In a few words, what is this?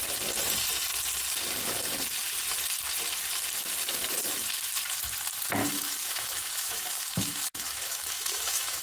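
frying bacon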